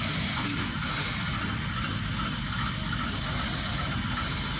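Steady engine idle heard from inside a car cabin, with a single brief knock about a second in.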